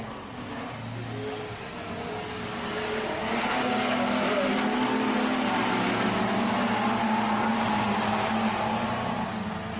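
Engines of several speedway sedan race cars running hard on a dirt track. The sound swells as the pack passes close, about three seconds in, then eases near the end.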